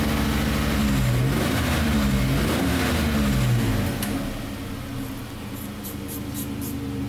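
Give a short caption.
2002 Holden TF Rodeo's 3.2-litre V6, heard from inside the cab, held at about 3,000 rpm with the revs dipping and rising a few times.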